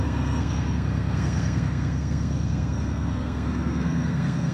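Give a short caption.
Diesel engines of a pair of 2TE10-series locomotive sections (10D100 two-stroke opposed-piston diesels) working under load as they haul a freight train. A deep, steady engine drone that grows somewhat louder as the locomotives approach.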